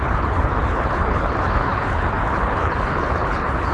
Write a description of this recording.
flugzeugüberflug im wald hinter flugfeld, nachmittags, soundmap nrw: social ambiences/ listen to the people - in & outdoor nearfield recordings